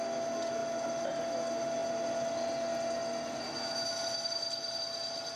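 Haas TL-1 CNC lathe turning a metal tube with coolant flowing onto the cut: a steady high-pitched machining whine over a hissing noise, easing slightly near the end.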